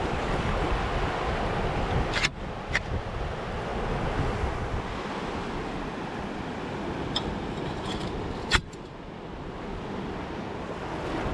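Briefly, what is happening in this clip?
Wind rushing on the microphone over shallow surf washing on a sandy beach, with a few sharp clicks.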